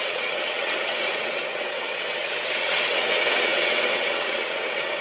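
Steady rushing noise of sea surf and wind, a little louder about halfway through.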